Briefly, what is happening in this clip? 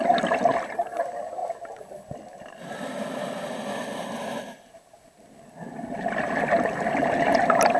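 A scuba diver breathing through a regulator: a short hissing inhalation.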